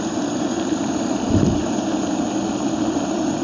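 A steady low hum, with one low thump a little under one and a half seconds in, as a large grass carp is held in shallow water to revive it.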